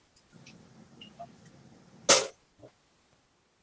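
A single short cough about two seconds in, after a few faint clicks.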